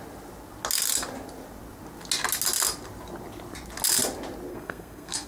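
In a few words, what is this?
ratchet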